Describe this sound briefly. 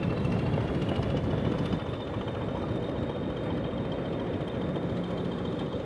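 Diesel locomotive running, with a high whine that falls slowly in pitch.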